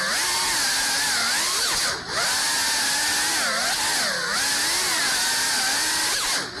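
Small FPV quadcopter's brushless motors and propellers whining, the pitch rising and falling constantly with the throttle. Twice, about two seconds in and near the end, the whine drops out briefly and swoops back up as the throttle is chopped and punched again.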